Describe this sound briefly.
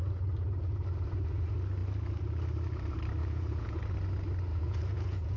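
Harley-Davidson Sportster XL1200C's air-cooled V-twin engine running loud through a short open exhaust pipe with little backpressure, while the motorcycle is ridden along a dirt trail.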